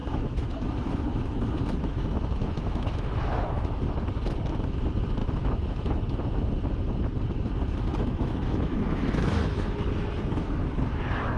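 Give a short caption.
Wind rushing over the microphone of a camera carried on a road bike riding at speed. A few vehicles swell past now and then.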